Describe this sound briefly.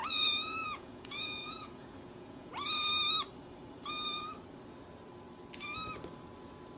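Cats meowing in three runs.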